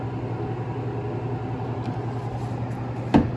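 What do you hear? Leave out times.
A steady low mechanical hum in the kitchen.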